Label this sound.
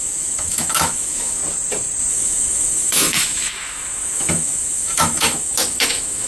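rifle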